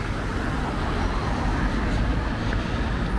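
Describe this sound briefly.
Street traffic noise.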